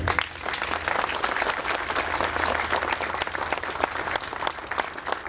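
Crowd applauding: many hands clapping, starting just after the start and thinning out near the end.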